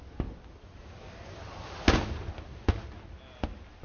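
Aerial firework shells bursting in a large display: a series of about six sharp booms, irregularly spaced, the loudest about two seconds in, over a steady low rumble.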